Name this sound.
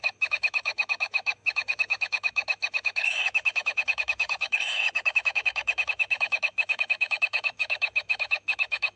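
bird chicks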